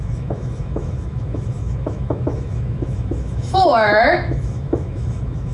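Dry-erase marker writing on a whiteboard: a string of faint taps and short squeaks as the tip strokes out letters.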